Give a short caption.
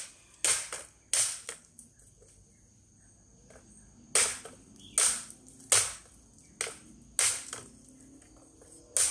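An 8-inch SUP9 steel fighting knife chopping into a bamboo pole.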